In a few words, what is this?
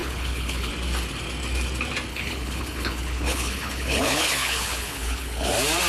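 chainsaw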